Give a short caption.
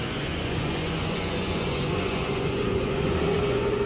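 Two-stroke chainsaw running high up in a tree.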